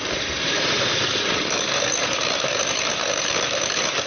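Electric hand mixer running steadily, its beaters whisking an oil and sugar mixture in a glass bowl; a higher whine joins about halfway through.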